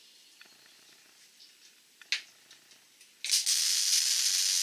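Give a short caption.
MIG welder laying tack welds.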